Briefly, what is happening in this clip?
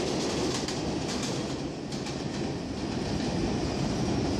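New York City Subway R142 train running along the elevated track past the platform, its wheels clattering over the rail joints with some wheel squeal.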